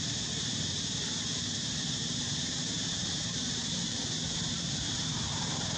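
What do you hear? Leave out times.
Steady, unbroken drone of insects, high-pitched, over a low background hum.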